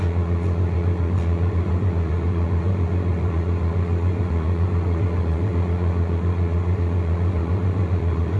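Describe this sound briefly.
Wood chipper's engine running steadily at high revs.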